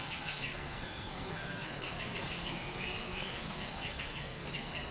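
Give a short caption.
Insects chirring in a steady outdoor chorus.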